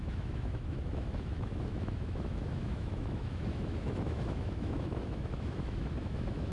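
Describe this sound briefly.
Steady wind and road noise from a car driving along at speed, dominated by a low rumble of wind on the microphone.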